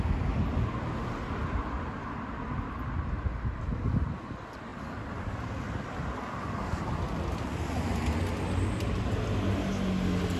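Road traffic on a busy street: cars driving past with a steady low rumble of engines and tyres. A vehicle's engine hum grows louder in the last few seconds.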